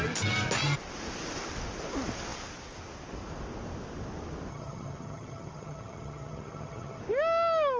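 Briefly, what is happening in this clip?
Shallow ocean whitewater washing around, a steady surf hiss.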